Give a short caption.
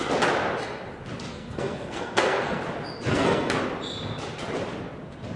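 Squash ball being driven back and forth in a rally.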